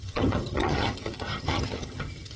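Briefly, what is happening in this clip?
Food sizzling on a barbecue grill, with irregular clicks, clatters and scrapes of metal utensils.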